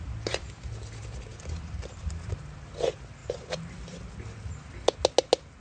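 Metal ladle stirring and scraping in an iron wok of bubbling sauce, with scattered clicks and a quick run of four sharp knocks near the end.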